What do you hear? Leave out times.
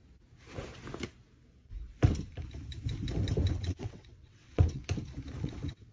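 Palette knife working thick paint on a palette, quiet: soft scraping and smearing strokes broken by frequent light taps and clicks of the blade on the surface.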